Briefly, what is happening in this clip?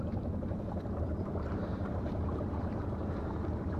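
Steady low outdoor rumble.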